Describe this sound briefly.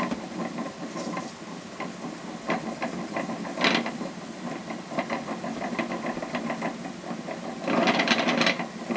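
Old hand-cranked wooden reel (haspel) with an iron gearwheel being turned steadily: a continuous fast clatter of the gear teeth and rattling frame, with two louder rattling spells.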